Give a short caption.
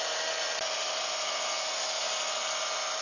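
Band saw running and cutting a curve through pine boards: a steady motor hum with the hiss of the blade in the wood.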